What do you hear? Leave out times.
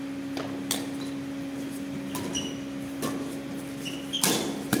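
Badminton doubles rally.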